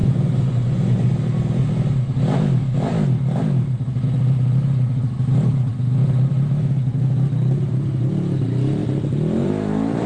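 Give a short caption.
Yamaha Vega ZR's four-stroke engine, bored out to about 193 cc with a swapped Mio cylinder, is kick-started.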